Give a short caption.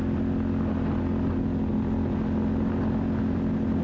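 Can-Am ATV engine running at a fairly steady cruising speed.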